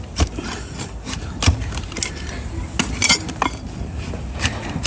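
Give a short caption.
Overgrown donkey hoof being trimmed.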